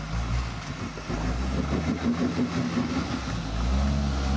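Off-road 4x4 truck engine running, its pitch rising and falling as it is revved.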